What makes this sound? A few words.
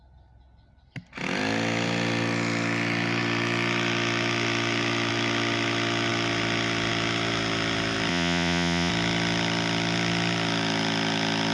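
hammer drill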